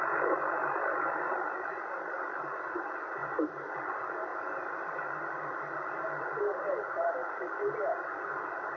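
Hiss and static from a Yaesu HF transceiver's speaker as it is tuned down through the 27 MHz band. A few faint, garbled snatches of distant voices slide in and out of tune over the noise.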